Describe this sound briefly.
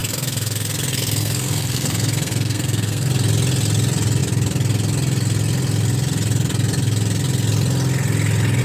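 Motorized outrigger boat's engine running steadily at cruising speed, a constant low chugging drone, with a hiss of wind and water over it.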